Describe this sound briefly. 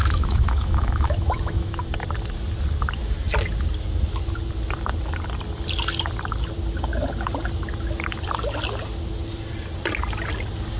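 Canoe paddling on flat water: water dripping and splashing off the paddle with small scattered clicks, over a steady low wind rumble on the microphone.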